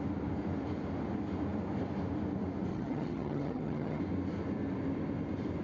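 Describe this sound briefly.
MTR M-Train (1979-built metro train) running at speed through a tunnel, heard from inside the carriage: a steady, loud rumble of wheels on rails and running gear, with a low hum underneath.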